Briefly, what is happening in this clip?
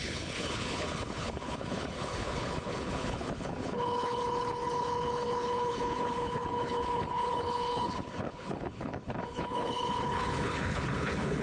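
Passenger train running along the track with a steady rolling rumble of wheels on rails.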